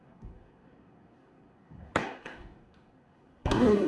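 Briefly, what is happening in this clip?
A body and feet landing on a wooden stage floor as a dancer jumps and falls: several separate thumps and knocks with quiet between them.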